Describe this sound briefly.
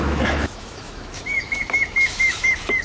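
Grey-headed woodpecker calling.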